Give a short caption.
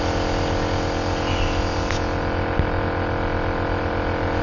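Steady electric motor hum with a buzzy edge, with a few light clicks of a plastic ampoule being handled.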